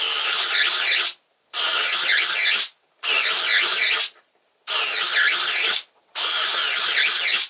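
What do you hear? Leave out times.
Parkside Performance 12V brushless cordless drill driver boring one hole after another, on a freshly charged 4 Ah battery.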